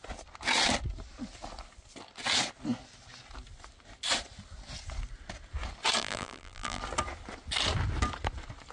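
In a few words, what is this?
shovel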